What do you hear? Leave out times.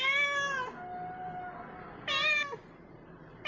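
Ginger-and-white domestic cat meowing over and over, calling.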